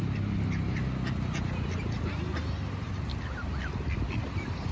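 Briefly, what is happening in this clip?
Mallard ducks quacking and calling at close range, short scattered calls, over a steady low background rumble.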